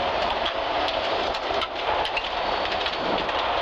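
Inside a BMW 325i E30 rally car at speed on a gravel stage: tyres hissing on loose gravel, with stones pinging and rattling against the underbody in quick, irregular clicks, and the 2.5-litre straight-six running underneath.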